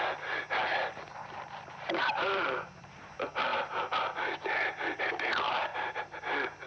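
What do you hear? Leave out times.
A person's voice making short breathy sounds and a couple of drawn-out, wavering cries, over a low steady hum.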